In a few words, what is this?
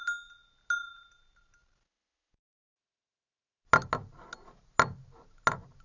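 cowbell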